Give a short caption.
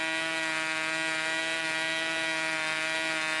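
Taipan Tyro 1.9 cc model diesel engine running at high speed while its compression screw is adjusted.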